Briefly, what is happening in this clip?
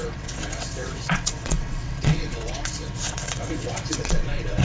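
Trading-card packs and cards being handled and opened on a table: scattered sharp clicks and snaps, several of them loud, over faint talking in the background.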